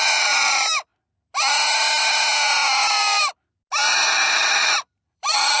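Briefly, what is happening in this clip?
A pig squealing.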